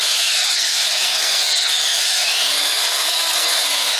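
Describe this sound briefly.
Cordless drill spinning a threaded steel shaft in its pillow-block bearings, in two runs with the pitch sliding up and down and light clicks of handling between them.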